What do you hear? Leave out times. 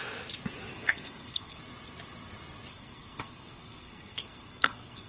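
Wet ito konnyaku noodles lifted from a plastic tub of water and dropped into a pan of simmering oden.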